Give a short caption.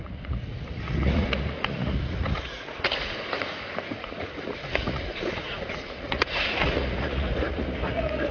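Ice hockey play heard from a skater's camera.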